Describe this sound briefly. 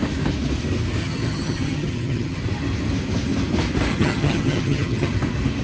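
Freight train's tank cars and gondolas rolling past close by: a steady rumble of steel wheels on the rails.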